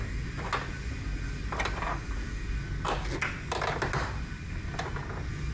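Irregular light clicks and knocks of hand tools being handled, one at a time or in quick clusters of two to four, with short gaps between.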